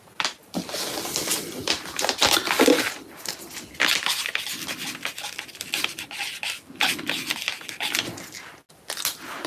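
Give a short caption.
Paper padded mailer being handled, with irregular crinkling, rustling and tearing sounds.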